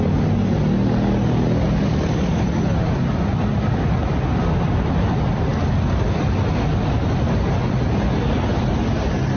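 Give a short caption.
Busy street traffic, with cars, motorbikes and heavier vehicles running close by, making a steady loud rumble.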